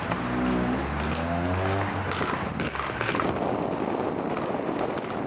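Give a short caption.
Street traffic.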